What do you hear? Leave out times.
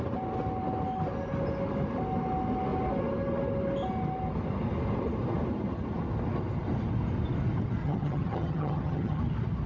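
Passenger train coaches rolling past close by with a steady rumble and a few clacks of wheels over rail joints.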